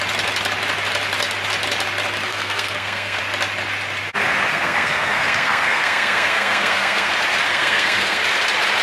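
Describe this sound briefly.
OO gauge model train, an EFE Southern Electric 'Booster' electric locomotive hauling green coaches, running along the layout track. A steady motor and wheel rumble carries fine rapid clicking of wheels over the rail joints.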